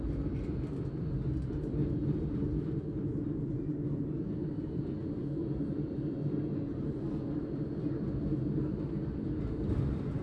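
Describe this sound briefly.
MVB NGT8D low-floor tram running, a steady electrical hum in several tones over a low rumble.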